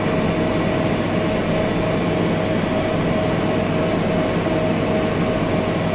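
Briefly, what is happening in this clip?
Steady room noise of running equipment: an even hiss and low hum with one steady mid-pitched whine, unchanging.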